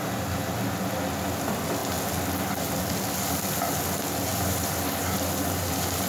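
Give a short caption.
Peanuts, chopped onion and spices sizzling steadily in hot oil in a non-stick kadai, with occasional clicks and scrapes of a spatula stirring them.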